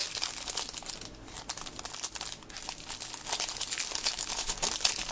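Clear plastic sleeve crinkling and crackling without letup as it is worked off a new fountain pen by hand.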